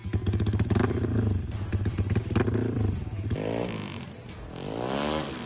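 Motorcycle engine running steadily, then revved twice, its pitch rising and falling with each throttle blip.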